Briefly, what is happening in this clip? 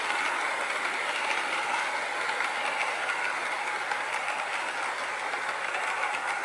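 HO-scale model freight cars rolling past on track: a steady rattling whir of small metal wheels on the rails.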